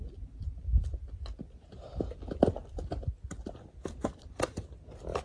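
Devils Garden mustang's hooves striking dry, packed dirt as it trots and canters around the pen: irregular crunching thuds, several a second.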